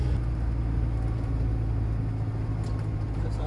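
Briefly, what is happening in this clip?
Heavy truck's engine droning steadily with road noise, heard inside the cab while driving.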